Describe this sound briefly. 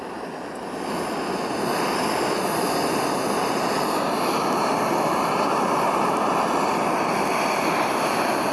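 Small canister gas stove's burner running with a steady hiss under a stainless steel pot of water heating toward the boil.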